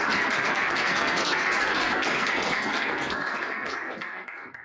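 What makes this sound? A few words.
applause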